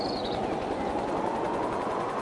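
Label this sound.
outdoor ambience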